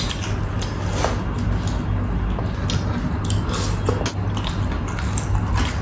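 Close-up eating sounds: biting and chewing crispy pata (deep-fried pork leg) and tearing the meat and skin by hand, heard as scattered short crackles and clicks over a low steady hum.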